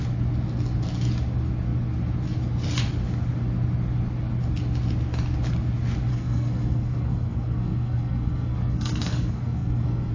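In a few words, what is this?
knife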